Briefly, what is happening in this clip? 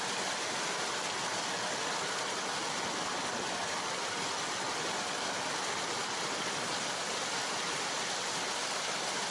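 Kobashi rotary puddling harrow churning mud and water in a flooded rice paddy behind a semi-crawler tractor: a steady, loud rushing and splashing of water.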